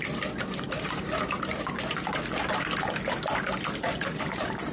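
Wire whisk beating eggs and heavy cream in a stainless steel bowl: quick, irregular clicking and wet swishing as the wires strike the metal, a little louder in the last couple of seconds.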